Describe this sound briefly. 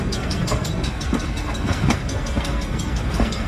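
Vintage passenger coaches rolling past on the track, wheels rumbling and clacking over the rail joints.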